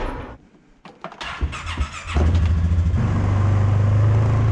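Four-wheeler (ATV) engine starting a bit over two seconds in, then settling into a steady idle.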